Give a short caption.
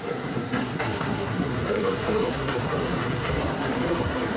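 Two Kintetsu electric trains rolling slowly over the station junction's switches and crossings: wheels clacking over the rail joints and frogs.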